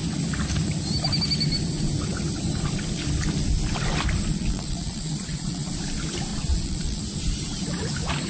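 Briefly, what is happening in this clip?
Outdoor river-shore ambience.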